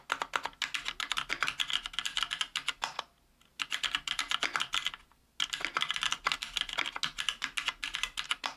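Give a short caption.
Fast typing on a KBDfans Tofu 60% aluminium mechanical keyboard with stock Kailh Speed Silver linear switches and GMK keycaps.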